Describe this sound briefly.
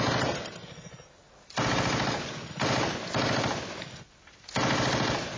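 Gunfire.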